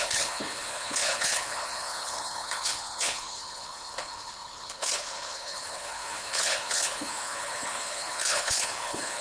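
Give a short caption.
Nerf N-Strike Barricade RV-10's electric flywheel motors whirring steadily as darts are fired one after another.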